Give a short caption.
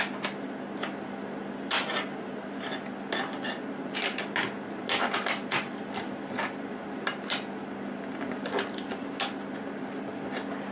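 Plastic Lego bricks clicking and tapping as they are handled and pressed together on a tabletop: irregular sharp clicks, some in quick runs.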